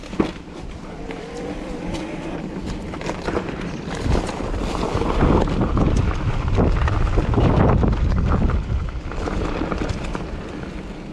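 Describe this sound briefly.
Mountain bike being ridden along a trail: wind buffeting the microphone and tyres rumbling over the ground, with scattered clicks and rattles from the bike.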